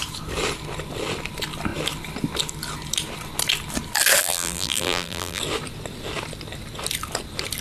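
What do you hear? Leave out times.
Close-miked eating of crispy deep-fried snacks.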